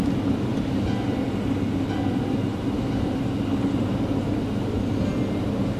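Moving train heard from inside a carriage: a steady low rumble of wheels running on the track.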